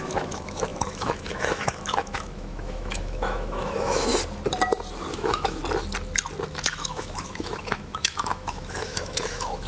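Close-miked eating of spicy river snails: sucking the meat out of the shells and chewing, with frequent short wet clicks and smacks. A longer sucking sound runs from about two seconds in and stops abruptly about four seconds in.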